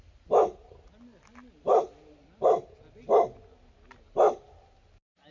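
A dog barking five times: one bark about half a second in, then four more, spaced a little under a second apart.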